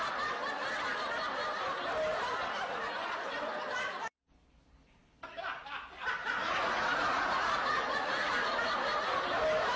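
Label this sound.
human voice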